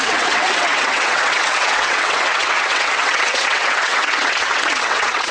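Sitcom studio audience applauding as a character exits, dense and steady, dying away at the very end.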